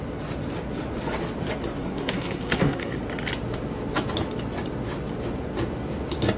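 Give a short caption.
Rolling pizza cutter wheel pressed through a cauliflower-crust pizza onto a cutting board: faint scraping with scattered light clicks.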